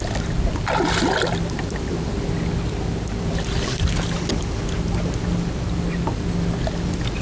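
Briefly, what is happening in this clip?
Bass fishing boat on the water: a steady low motor-like hum with several short splashy rushes of water noise.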